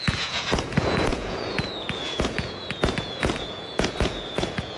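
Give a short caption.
49-shot consumer firework cake firing.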